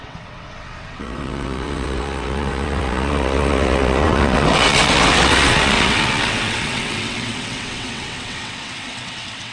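Vintage Ski-Doo snowmobile's two-stroke engine revving up, its pitch rising as it approaches, passing close about four and a half seconds in, then fading as it rides away.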